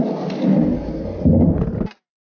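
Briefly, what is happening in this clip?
Plywood boards being handled and slid over a workbench.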